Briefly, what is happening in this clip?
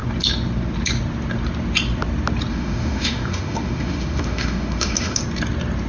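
Chewing gum worked close to the microphone.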